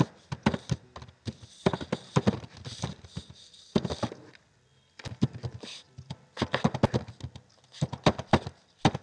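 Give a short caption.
Computer keyboard typing in quick runs of key clicks.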